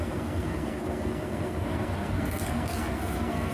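Steady low background rumble and hum, with a few brief scratchy rustles near the end.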